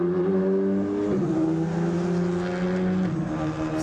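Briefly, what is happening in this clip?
Skoda Fabia RS Rally2's turbocharged 1.6-litre four-cylinder engine at full racing pace, its pitch stepping up and dropping again through gear changes.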